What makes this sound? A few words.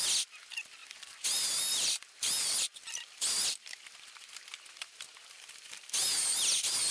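chainsaw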